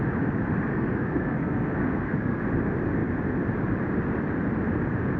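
Steady wind noise buffeting the microphone, an even low rumbling hiss with no distinct events.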